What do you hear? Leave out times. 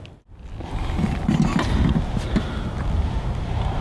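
Cowboy coffee poured from a campfire pot into a cup.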